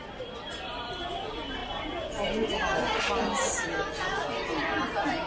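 Overlapping voices of shoppers and stallholders chattering along a crowded street market, getting louder about halfway through.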